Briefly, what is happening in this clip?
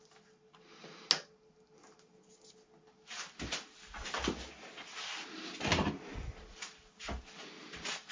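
Hands working on road bike handlebars and a brake-shift lever with small tools: scattered sharp clicks and taps.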